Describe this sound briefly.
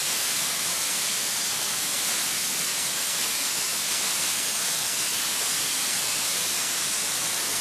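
Waterfalls pouring into a pool: a steady, even rushing hiss of falling water.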